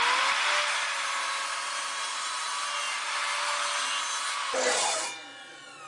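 Electric miter saw cutting through melamine board: the blade runs at full speed through a loud cut lasting about five seconds, then the motor is released and the blade winds down with a falling whine.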